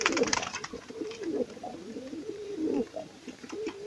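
Domestic pigeons cooing in the loft: a run of low, wavering coos, one after another. A brief flurry of rustling comes at the very start.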